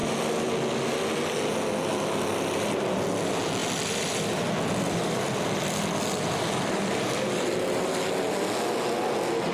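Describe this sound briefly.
Several demolition derby cars' engines running loud and hard, their pitch repeatedly rising and falling as they rev.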